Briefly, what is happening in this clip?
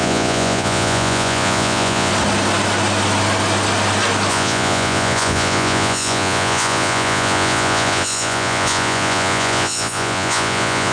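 Steady din of processing machinery on a factory trawler's canning line.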